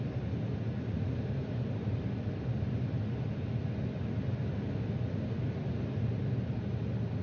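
Airbus A321 flight-deck noise on final approach: a steady low rumble of airflow and engines.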